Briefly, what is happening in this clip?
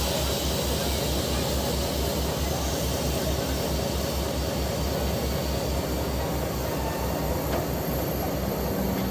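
SNCF BB 63000-class diesel locomotive (63240) idling at a standstill.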